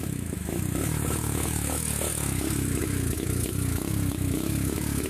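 Single-cylinder motorcycle engine running close by, getting louder about half a second in as the bike comes up, with an even pulsing beat.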